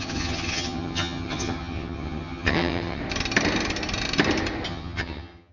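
Workshop hand-tool sounds: bursts of rapid ratcheting clicks and several single sharp metallic strikes, fading out at the end.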